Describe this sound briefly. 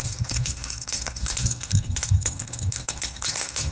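Wood fire burning in a steel mesh fire pit, crackling with many irregular sharp pops.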